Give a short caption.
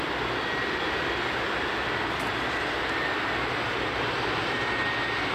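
Airbus A350-900 airliner on final approach, gear down, its Rolls-Royce Trent XWB engines giving a steady jet noise.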